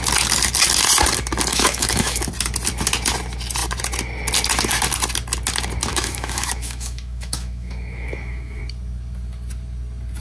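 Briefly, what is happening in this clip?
Trading-card pack wrapper being torn open and crinkled by hand.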